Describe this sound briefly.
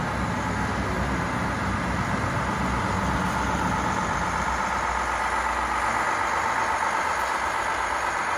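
Radio-controlled scale model trucks running.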